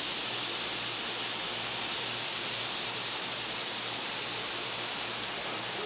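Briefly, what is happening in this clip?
Steady high-pitched outdoor hiss, with a few faint, short high chirps scattered through it.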